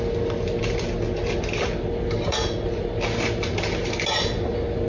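A paper butter wrapper being peeled and rustled over a stainless steel mixing bowl, with a few short crinkles and scrapes and a louder knock against the bowl near the end, over a steady low hum.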